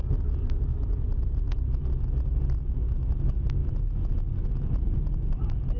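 Steady low rumble of a car's engine and tyres, heard from inside the moving car through a dashcam microphone, with a few light knocks. A steady tone sounds for about two seconds near the end.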